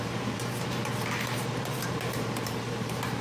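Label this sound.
room tone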